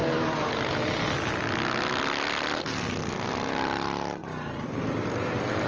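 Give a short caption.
A continuous stream of motorcycles, mostly big cruiser and touring bikes, riding past one after another. Each engine note swells and drops in pitch as it goes by, with several bikes overlapping at once.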